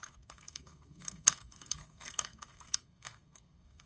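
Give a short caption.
Plastic layers of a stickerless 3x3 speed cube being turned by hand as the same four-move sequence is repeated.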